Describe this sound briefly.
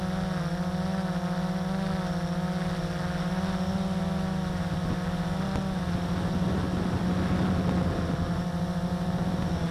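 Drone's motors and propellers humming steadily while it hovers, a strong droning tone whose pitch wavers slightly.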